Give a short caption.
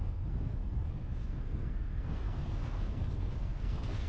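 Wind buffeting the microphone over the steady low rumble of a car driving along the road.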